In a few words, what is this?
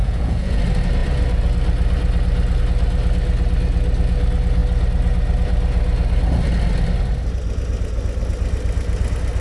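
motorcycle engine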